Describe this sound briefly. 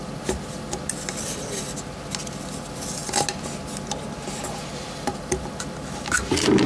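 Hard plastic parts clicking and rubbing as a black plastic discharge elbow is pushed onto a garbage disposal's outlet and its clamp worked by hand. The clicks come a few at a time.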